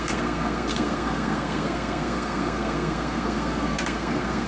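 Steady low machine hum of background room noise, with a few faint light clicks of small objects being handled on the bench.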